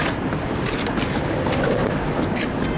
N Moore St, New York, NY, USA - Skating Sounds, Pier 25 Hudson Park
Skating Sounds, Pier 25 Hudson Park.
Zoom h6